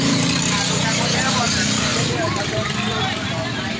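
Street background noise: a steady motor hum, fading after about two seconds, with indistinct voices in the background.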